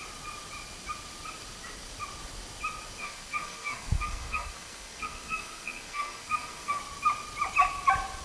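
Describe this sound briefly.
Pack of hunting hounds baying on a hare's trail.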